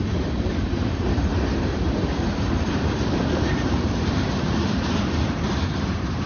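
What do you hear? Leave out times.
Freight train cars (tank cars and bulkhead flatcars) rolling past close by.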